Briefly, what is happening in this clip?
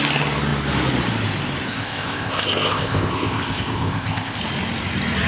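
Road traffic passing close by, heard from a moving bicycle: a steady low engine hum with road noise.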